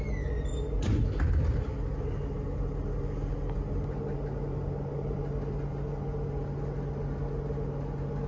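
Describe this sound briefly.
Steady low drone of the ferry's engines.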